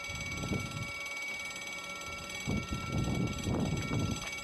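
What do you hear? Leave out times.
Wind gusting on an outdoor microphone in irregular rumbling buffets, under a steady thin high-pitched whine.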